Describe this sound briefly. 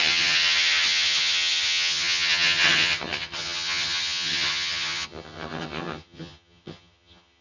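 Clear protective plastic film being peeled off a laser cutter's tinted lid.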